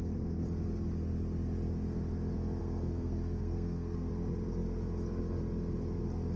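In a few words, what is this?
UTV engine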